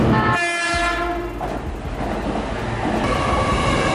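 Commuter electric train sounding a short horn blast about half a second in, then running along the rails, with a steady whine setting in near the end.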